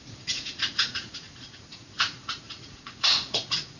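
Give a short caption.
Dolls and doll clothes being handled.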